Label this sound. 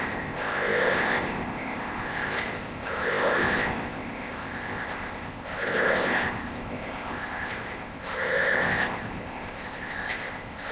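rowing machine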